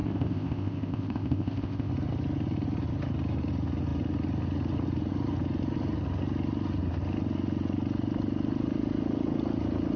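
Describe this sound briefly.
Dirt bike engine running under way on a dirt trail.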